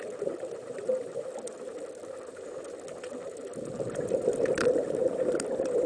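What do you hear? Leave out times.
Muffled underwater water noise picked up through a camera's underwater housing.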